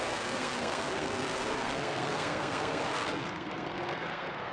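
Loud, steady jet noise from an F-22 Raptor's twin turbofan engines during a high-G aerobatic manoeuvre. About three and a half seconds in, the sound changes abruptly, losing its highest hiss and dropping a little in level, with the afterburners lit.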